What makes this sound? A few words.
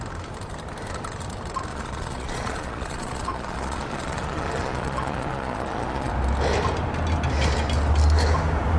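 car engine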